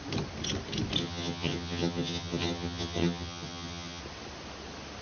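Ratchet tie-down strap being tightened: a quick run of metallic clicks for about three seconds, then they stop, over a steady background hiss.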